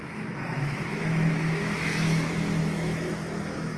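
A low, steady machine hum with a clear pitch over a noisy rush, growing louder about a second in and easing off near the end.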